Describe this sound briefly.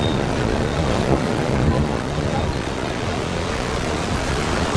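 Steady rush of wind and sea wash on an open ferry crossing, with wind buffeting the microphone.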